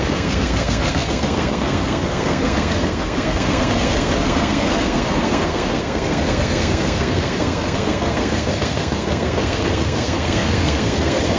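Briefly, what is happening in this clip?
Norfolk Southern freight train rolling past close by.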